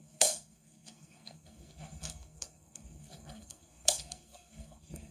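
Clicks and taps of a cat playing with a toy mouse on a hardwood floor: two sharp clicks, about half a second in and about four seconds in, with softer ticks between.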